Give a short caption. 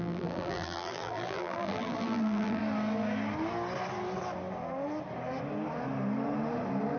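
Two drift cars sliding in tandem, their engines revving hard in repeated rising and falling surges that overlap, with tyres squealing as they spin and slide.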